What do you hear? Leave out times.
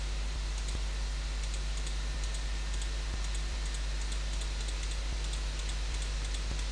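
Many faint, irregular computer mouse clicks as pen-tool mask points are placed one by one, over a steady low electrical hum and hiss from the microphone.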